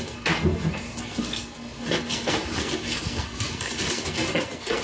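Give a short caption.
Irregular clicks, knocks and light clatter as small numbered tokens are handled and drawn, over a steady low hum.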